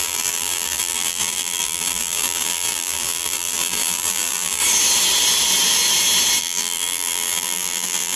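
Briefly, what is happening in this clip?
High-speed rotary carving tool running steadily as it grinds walrus ivory, a continuous high-pitched whine with grinding noise.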